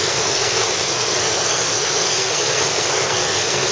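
A big swell wave surging into a sea cave: a loud, steady rush of churning whitewater and spray, with seawater pouring back off the rocks.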